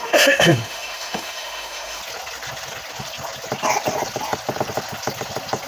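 A light knock as a smartphone is set down on a rubber repair mat, followed at once by a loud cough from a person. Scattered faint clicks and taps follow later.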